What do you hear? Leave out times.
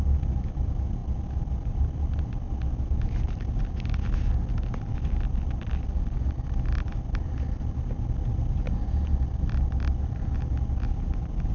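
Steady low rumble of a vehicle driving along a road, heard from inside the cabin: tyre and road noise with the engine underneath, and a few faint scattered clicks.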